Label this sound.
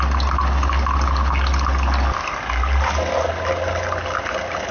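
coffee maker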